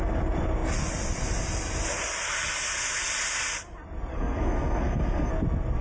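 Compressed air hissing at the coupling between a diesel locomotive and the C&O 614 steam locomotive, typical of the air brake line being blown through or charged. The hiss starts about a second in, lasts about three seconds and cuts off suddenly, over a steady low rumble.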